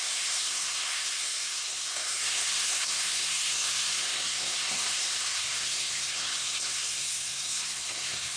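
Marinated chicken pieces sizzling steadily in hot oil in a kadhai while being stirred and turned with a metal spatula, with a few light taps of the spatula on the pan.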